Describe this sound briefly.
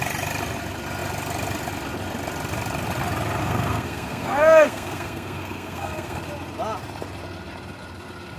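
Tractor diesel engines running steadily at low revs.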